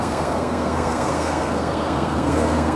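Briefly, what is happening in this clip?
Canoe paddles dipping and pulling through calm river water.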